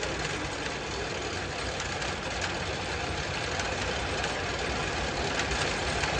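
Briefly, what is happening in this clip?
Large circular sawmill blade sawing through a log on the carriage.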